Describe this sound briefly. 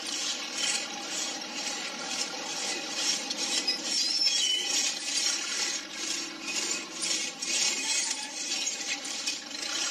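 Saw cutting through sandstone in repeated rasping strokes, over a steady hum.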